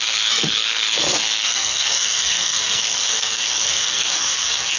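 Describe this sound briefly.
Motorized microneedling pen buzzing steadily as its needle tip is worked over the skin of the face, creating micro-punctures.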